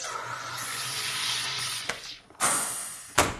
Using a soda stream to fizz up a bottle of water. File conaind a gas hiss and some clunks as the bottle is put in and removed.